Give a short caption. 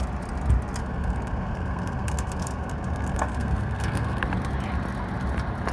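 Freezing rain and tiny ice pellets pattering and ticking on a window and sill over a steady hiss of falling rain, with a few sharper clicks.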